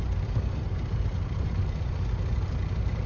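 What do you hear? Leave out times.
Semi-truck's diesel engine running steadily while the truck rolls slowly, heard from inside the cab as a steady low rumble.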